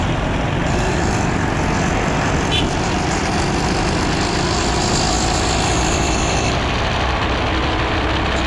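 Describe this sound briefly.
Motorcycle running at road speed through city traffic: a steady engine and road rumble, with other motorbikes and vehicles around it.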